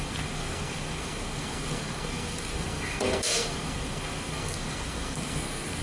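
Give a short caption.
A man drinking from an aluminium energy-drink can against a steady low room hum.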